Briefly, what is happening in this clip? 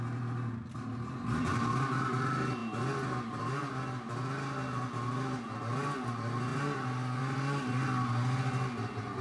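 Ski-Doo Summit 850 turbo snowmobile's two-stroke twin engine running on its first start after the broken exhaust was welded up, idling with the revs rising and falling.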